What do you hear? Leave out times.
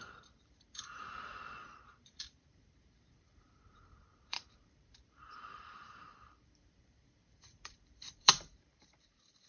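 Small metal knife parts being handled and fitted: a scatter of sharp clicks.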